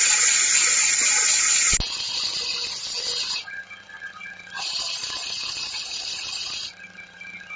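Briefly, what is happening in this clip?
Wire wheel on a bench grinder scrubbing rust off a steel part of an old adjustable wrench: a steady, loud hiss.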